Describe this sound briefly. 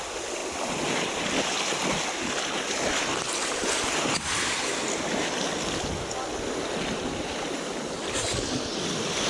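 Sea surf washing and breaking over shore rocks, with wind buffeting the microphone in an irregular low rumble.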